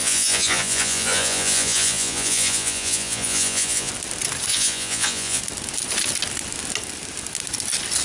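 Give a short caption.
A freshly lit campfire of dry twigs and grass tinder burning with frequent sharp crackles and pops.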